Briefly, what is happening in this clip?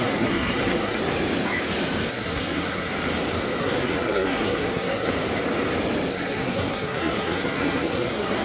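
A freight train of tank wagons, hauled by a blue class 248 locomotive, passes close by with a loud rumble and a steady clatter of wheels over the rail joints.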